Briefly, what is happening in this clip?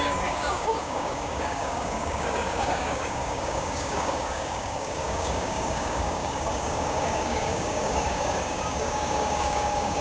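Hamburg S-Bahn class 472 electric train heard from inside the carriage while running: a steady low rumble of the wheels on the track, with a faint whine that drifts slightly in pitch.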